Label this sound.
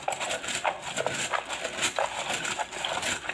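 fortune sticks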